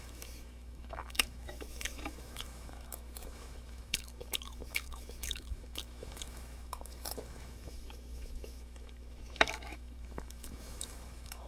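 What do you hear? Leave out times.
Close-miked chewing and mouth sounds of a person eating Iraqi pacha, with a handful of louder short smacks or slurps scattered through. A steady low hum runs underneath.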